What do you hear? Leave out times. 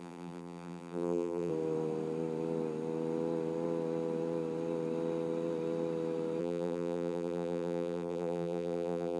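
A man chanting a mantra as one long, steady low tone.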